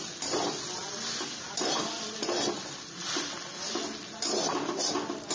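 A steel spatula scraping and stirring a thick grated beetroot, carrot and potato mixture in a steel kadhai, in strokes about once a second, with a steady sizzling hiss of the hot mixture underneath as it roasts.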